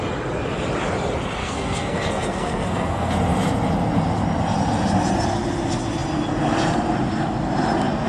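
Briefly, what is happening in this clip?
Twin turbofan engines of a Cessna 680A Citation Latitude business jet on landing approach: a steady rush with a high whine, growing louder as the jet nears.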